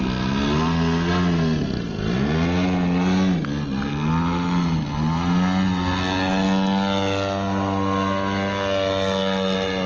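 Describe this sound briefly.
Engine and propeller of a 35% Aeroworks Extra 260 giant-scale RC aerobatic plane in flight. The note sweeps up and down again and again as it manoeuvres.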